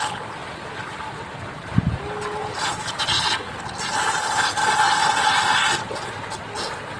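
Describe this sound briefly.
Water splashing as a swimmer kicks and strokes across a shallow pool, coming and going in uneven spells.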